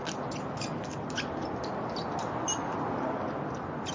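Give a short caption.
Razor-blade scraper held upright and dragged across windscreen glass, scraping off cured chip-repair resin.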